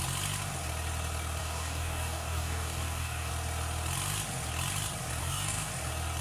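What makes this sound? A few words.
diesel engine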